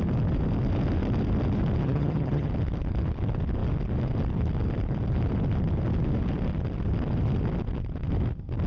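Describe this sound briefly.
Can-Am riding at road speed: loud, steady wind noise buffeting the camera's microphone, with the engine and road noise running underneath.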